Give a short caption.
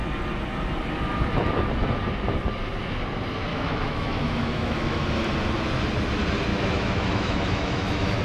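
Airbus A380's four Rolls-Royce Trent 900 turbofans running at high power as the jet climbs steeply overhead.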